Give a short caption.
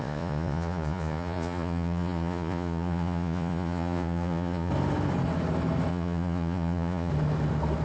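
Detroit Diesel Series 60 diesel engine of a 2002 MCI D4000 coach, heard inside the cabin from the rear seats, pulling under load.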